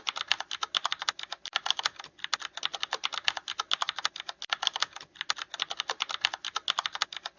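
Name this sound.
keyboard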